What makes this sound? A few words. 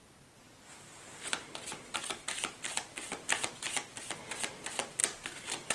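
playing cards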